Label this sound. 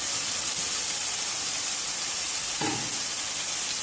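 frying food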